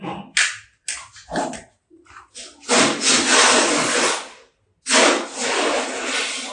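Folded sandpaper rubbed by hand over a terrazzo stair step: several short scraping strokes, then two long strokes of about two seconds each.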